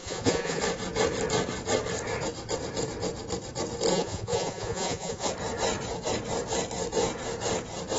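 Small stiff flux brush wet with isopropyl alcohol scrubbing lightly back and forth over the solder side of a circuit board, a faint scratchy stroke several times a second, cleaning off flux residue.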